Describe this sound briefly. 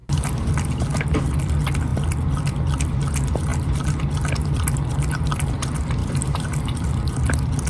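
A cat and a Shiba Inu lapping water from bowls.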